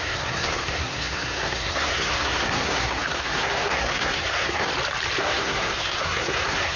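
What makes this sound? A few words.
fountain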